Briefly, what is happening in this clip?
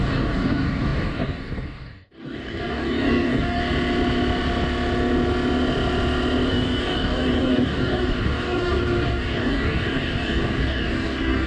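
KTM 790 Adventure R's parallel-twin engine running steadily while riding, with wind noise on the microphone.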